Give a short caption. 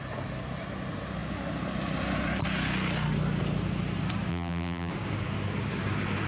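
Road traffic: motor vehicles passing one after another over a steady engine hum. Each swells and fades, about five in all.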